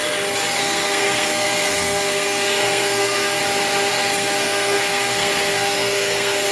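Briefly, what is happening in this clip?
CNC router spindle running steadily with a 2 mm ball-nose bit taking a slow finishing pass in a wooden board, together with a vacuum hose sucking up the chips. Steady hum with a few held tones.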